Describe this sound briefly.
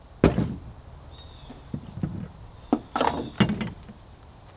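Knocks and clatters of hunting gear, an aluminum climbing stick among it, being handled in a pickup truck bed: about six sharp knocks.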